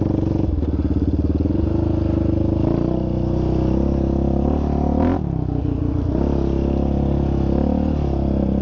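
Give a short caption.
Yamaha Raptor 700 sport quad's single-cylinder four-stroke engine being ridden hard off-road, revving up and down as the throttle opens and closes.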